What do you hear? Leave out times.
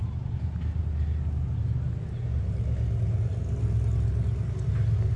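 A motor vehicle engine running steadily with a low rumble.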